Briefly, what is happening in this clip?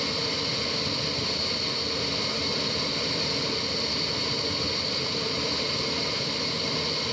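Yak-42's three D-36 turbofan engines at climb power just after takeoff, heard inside the passenger cabin: a steady loud rush of noise with a constant high turbine whistle.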